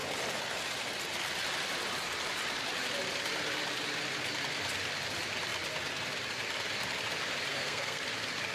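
Model trains running past on the layout's track, a steady whirring rattle of wheels and small motors, over a general background murmur.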